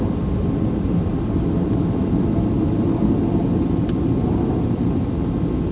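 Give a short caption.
Steady low rumble inside a stationary car's cabin.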